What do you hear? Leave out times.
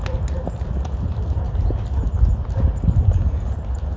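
Hoofbeats of several ridden horses cantering past on a soft sandy dirt track, a run of dull thuds.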